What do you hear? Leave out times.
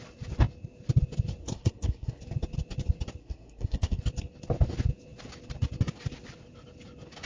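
Boning knife cutting and scraping along pork rib bones while a pork belly is deboned.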